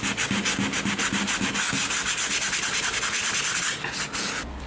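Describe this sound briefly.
Leather being hand-sanded over dried filler patches.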